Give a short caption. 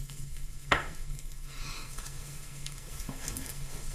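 An egg frying in a pan, sizzling, with frequent small clicks and knocks of utensils and dishes over a steady low hum.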